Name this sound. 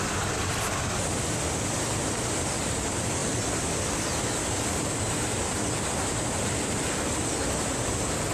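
ambient noise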